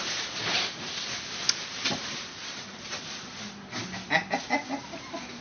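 Plastic bag rustling, with scattered knocks and shuffles and a sharp click about one and a half seconds in. From about three and a half seconds in comes a quick run of short pitched calls, ending in a steady low tone.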